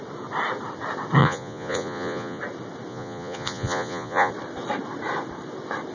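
Small white terrier panting faintly in short, irregular puffs while mouthing a plush toy, with a few light clicks and rustles.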